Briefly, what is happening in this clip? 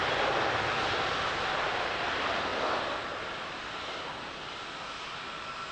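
The jet engines of a Boeing 777-300 airliner roaring during its landing roll on the runway.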